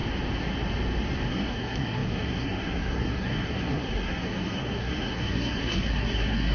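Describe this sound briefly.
Hair-cutting scissors snipping through short hair in quick runs of small, crisp clicks, in two main bursts, over a steady background hum.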